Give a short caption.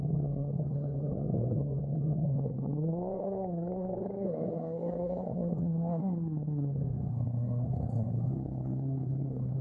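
Range Rover Classic's engine working hard on a muddy climb, running steadily.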